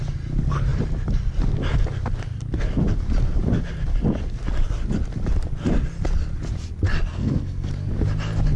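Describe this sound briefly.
Kawasaki KLX 140L dirt bike's single-cylinder four-stroke engine, fitted with a new exhaust pipe, revving up and down as it is ridden.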